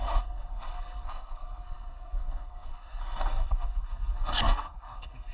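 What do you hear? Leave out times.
Snowboard scraping over snow, with wind rumbling on the microphone.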